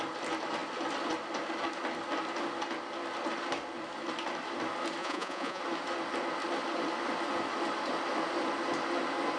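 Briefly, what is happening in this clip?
Electric blender's motor running steadily at full speed, blending peach pieces, water, sugar and ice into juice.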